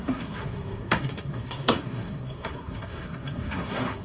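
A few faint clicks and taps of plastic parts being handled as the airbox side cover of a KTM 500 EXC dirt bike is worked off by hand, with two sharper clicks about one and two seconds in.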